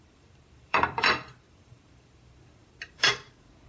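A white ceramic dinner plate with a metal fork on it clinks as it is handled and set down on a granite countertop: two sharp clinks about a second in, then a softer tap and a louder clink about three seconds in.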